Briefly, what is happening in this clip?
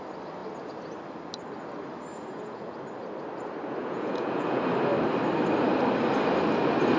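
Airbus A321 jet engines on the landing roll-out.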